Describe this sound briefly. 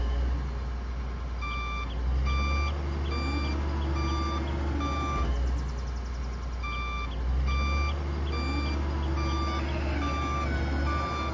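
Doosan wheeled excavator's diesel engine running under load as it digs, its pitch rising and falling.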